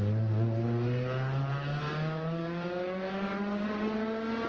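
Rally car engine accelerating hard out of a corner and away, its pitch rising steadily in one gear.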